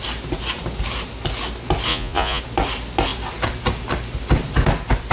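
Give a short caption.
Chef's knife rapidly mincing fresh parsley, thyme and garlic with salt on a plastic cutting board.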